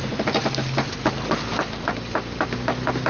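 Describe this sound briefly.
Toyota FJ Cruiser's V6 engine running at low revs as it crawls up rock and dirt, its pitch rising and falling a little with the throttle.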